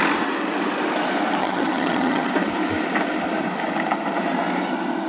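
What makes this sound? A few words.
toy motor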